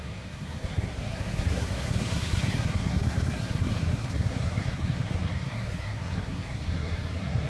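A motorcycle engine running, a low pulsing rumble that grows louder about one and a half seconds in and then holds steady.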